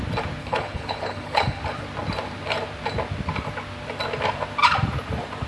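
Threaded metal plumbing-pipe fittings being screwed together by hand: irregular metallic clicks and scrapes as an elbow and pipe are turned on their threads, with a louder clank about four and a half seconds in. A steady low hum runs underneath.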